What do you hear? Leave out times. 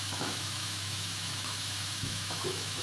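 Mixed seafood and garlic frying in an electric pan: a steady sizzle, with a few light taps.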